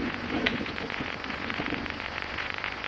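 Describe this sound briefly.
Computer keyboard being typed on in short irregular clicks, over a steady hum and hiss, with brief muffled voices in the background.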